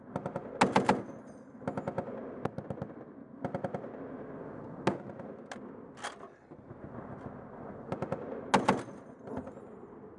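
M2 .50 calibre heavy machine gun firing short bursts of several rounds each, with gaps between bursts and a few single shots. The loudest bursts come about half a second in and near the end.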